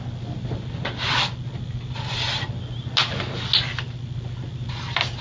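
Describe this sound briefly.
Lines of metal type being set and shifted by hand on the steel bed of a letterpress.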